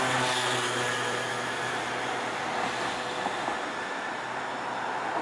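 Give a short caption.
Road traffic with cars driving past one after another.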